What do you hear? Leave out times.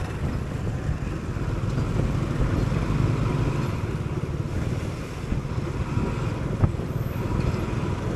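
Small motor scooter riding in city traffic: its engine running steadily, mixed with road and surrounding traffic noise.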